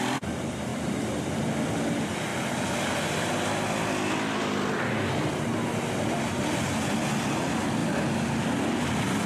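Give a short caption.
ATV engines revving hard and steadily, rising and falling as the quads plough through a mud bog pit.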